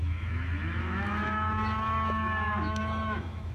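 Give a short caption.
Cattle mooing: three long, drawn-out calls one after another.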